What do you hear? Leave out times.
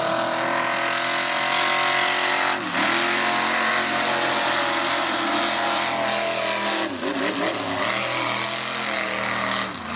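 Mega mud Jeep's engine revving hard under load in the mud, its pitch dropping sharply and climbing again several times.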